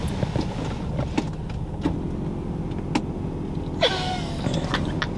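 Inside a car, a small electric motor whirs steadily for about two seconds, over a low steady cabin rumble. Scattered clicks and shuffling of movement come before it, and a short rustling burst follows as it stops.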